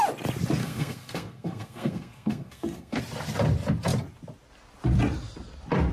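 Irregular knocks, thuds and footsteps of a person climbing aboard a boat and stepping across the deck into the cabin, the loudest knock right at the start.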